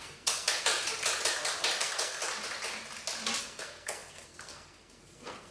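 A small group applauding, with many quick claps starting abruptly about half a second in and dying away by about four and a half seconds.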